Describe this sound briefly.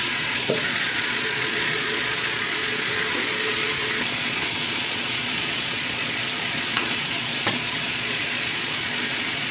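Steady hiss of water running from a bathroom tap into the sink.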